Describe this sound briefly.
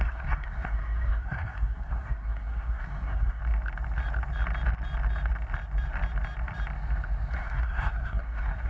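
Onboard an eco-marathon car coasting: steady road and tyre rumble with rattles and a few knocks from the track.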